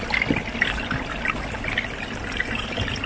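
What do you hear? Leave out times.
Water trickling and running in a mountain spring and stream.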